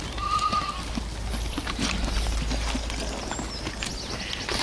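Goats feeding at a trough: scattered light knocks and clicks, with one brief high call about half a second in.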